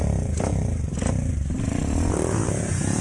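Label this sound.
moped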